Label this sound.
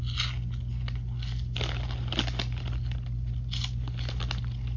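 snack bag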